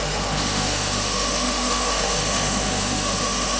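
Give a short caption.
Bench grinder running steadily.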